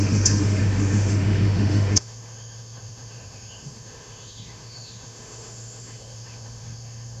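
A vehicle engine idling with a steady low hum, with short sharp high chirps over it. About one and a half seconds in it cuts off suddenly to a much quieter scene: a steady high insect-like drone and a faint bird call.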